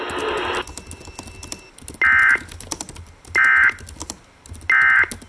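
Emergency Alert System end-of-message signal from a weather-radio broadcast: three short, loud bursts of buzzing data tones about a second and a half apart, marking the end of the severe thunderstorm warning. A second of radio hiss comes before the first burst.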